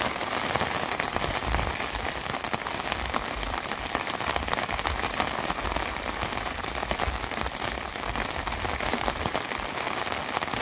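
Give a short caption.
Steady rain falling, an even hiss of drops on surfaces.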